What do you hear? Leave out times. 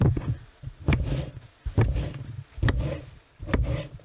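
Kitchen knife cutting a zucchini on a wooden cutting board.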